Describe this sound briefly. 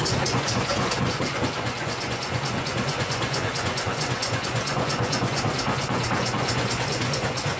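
Motor-driven honey extractor spinning with a steady hum and a fast rhythmic rattle.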